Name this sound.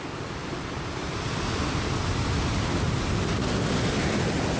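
waterfall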